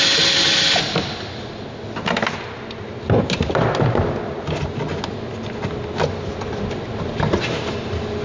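Cordless ratchet with a 10 mm socket running a bolt out, its motor whine stopping abruptly about half a second in. Scattered clicks and knocks of plastic trim parts being handled follow.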